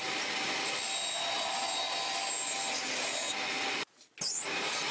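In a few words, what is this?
bandsaw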